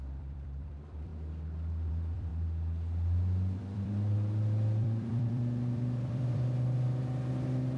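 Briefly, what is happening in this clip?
Motorboat engine accelerating.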